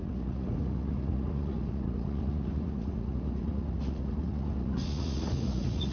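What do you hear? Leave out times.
A MAZ 203 city bus heard from its wheel arch while driving: the Mercedes OM906LA diesel and ZF 6HP502C automatic gearbox running steadily, with knocks and rattles from the running gear.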